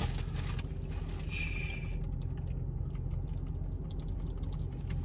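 Steady low hum inside a car's cabin, with faint light clicks and a short hiss about one and a half seconds in.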